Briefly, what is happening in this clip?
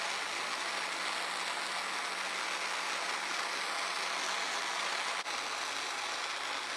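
Handheld torch flame hissing steadily as it heats a titanium exhaust head pipe.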